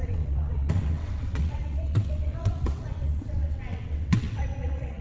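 A volleyball bouncing and being struck on a hardwood gym floor: about half a dozen sharp, irregular knocks, the loudest about four seconds in, heard over players' voices in the large hall.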